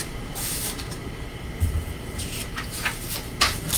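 Sheets of paper being handled and shifted on a desk: a series of short rustles, with a low bump about two seconds in.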